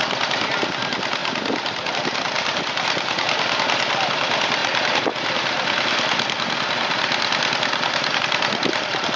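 Two-cylinder John Deere tractor engine popping rapidly and steadily under load as it pulls a weight-transfer sled. A single sharp click about five seconds in.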